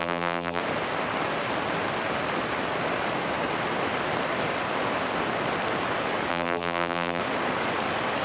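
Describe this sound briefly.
Steady rain falling on lotus leaves and grass.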